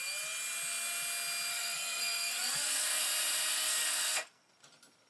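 Cordless drill-driver whining as it drives a screw into the chassis of a radio-controlled crawler. It spins up at the start, its pitch steps higher about two and a half seconds in, and it stops after about four and a half seconds.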